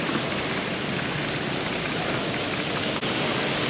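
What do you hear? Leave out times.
Steady rushing background noise in a room with a running model railway layout, with no single clear event standing out.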